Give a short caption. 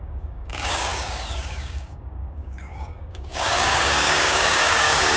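Power drill with a spade bit boring into wood.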